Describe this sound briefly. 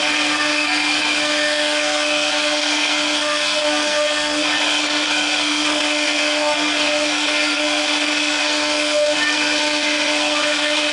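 CNC router spindle running at a steady speed, its bit carving a relief pattern into a wooden door panel: a constant whine over the hiss of the wood being cut.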